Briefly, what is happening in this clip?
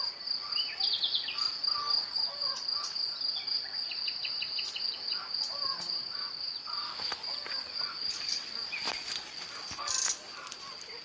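An insect trills continuously on one high, steady, finely pulsing note, in the manner of a cricket. It is joined now and then by short runs of quick chirps, and by a few sharp clicks.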